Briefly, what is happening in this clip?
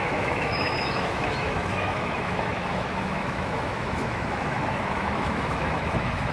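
Steady city street ambience: the even hum of road traffic mixed with outdoor urban din.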